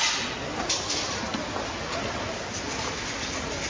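Two short, sharp clattering sounds about a second apart, consistent with offerings tossed into a wooden temple offertory box, over a steady low rumble of outdoor ambience.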